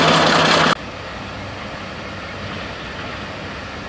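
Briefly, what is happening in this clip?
Baldwin first-generation diesel switcher locomotive's engine running loud and steady as the locomotive moves past at close range.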